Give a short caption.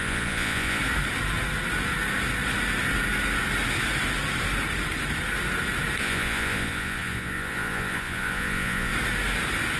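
Ski-Doo 800 snowmobile's two-stroke engine running under way on a trail, its pitch rising and falling with the throttle.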